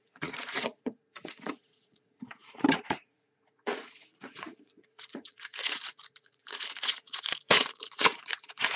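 Hockey card pack wrapper being torn open and crinkled in irregular bursts, then the cards inside being handled.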